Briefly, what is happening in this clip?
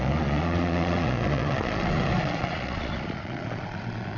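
Kubota tractor's diesel engine running steadily under load while its rotary tiller churns wet paddy mud.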